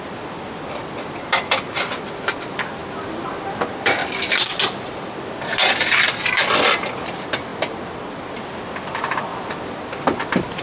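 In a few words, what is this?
clicking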